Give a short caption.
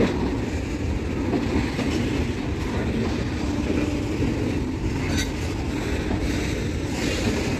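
Freight wagons of a long goods train rolling past: a steady rumble and rattle, with wheels clattering over rail joints now and then and sharp metallic clanks.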